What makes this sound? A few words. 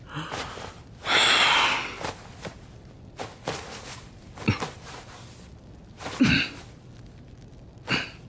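human breathing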